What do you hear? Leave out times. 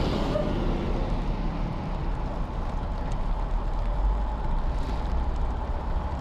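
Steady road noise of a bicycle ride in the rain: tyres hissing on wet pavement and air rushing past, with motor traffic on the road.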